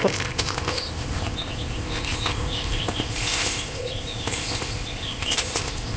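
Small birds chirping over a quiet rural outdoor background, with scattered footsteps and light clicks.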